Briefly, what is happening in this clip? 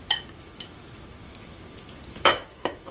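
Wooden chopsticks clicking and scraping against a ceramic plate while food is scraped off the tilted plate. The clicks are sharp and come at irregular intervals.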